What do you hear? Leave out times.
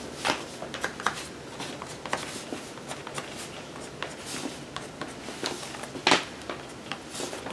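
Stabilo All charcoal pencil making quick, short strokes on a paper journal page: faint, irregular scratching and light tapping of the tip.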